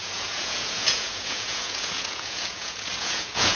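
Fabric rustling as clothes are handled close to the microphone, with a light click about a second in and another near the end.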